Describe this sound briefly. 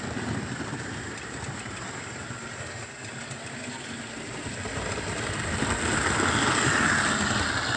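Model railway train running on its track: the electric motor of a 4-6-2 model steam locomotive, number 6201, humming as it hauls coaches, with wheels running over the rails.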